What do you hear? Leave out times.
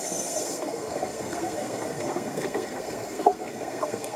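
Scuba regulator breathing heard underwater.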